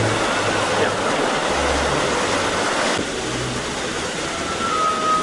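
Sea surf breaking and washing up the beach, a steady rushing noise.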